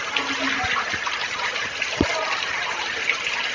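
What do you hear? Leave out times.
Water trickling steadily in a rocky gorge, with a few sharp clicks at irregular intervals and faint snatches of distant voices.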